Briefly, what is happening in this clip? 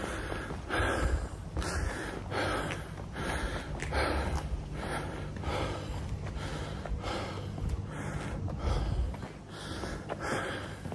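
A person breathing heavily and rhythmically close to the microphone while walking.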